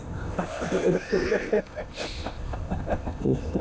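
People chuckling and laughing in short, choppy snatches, with no clear words.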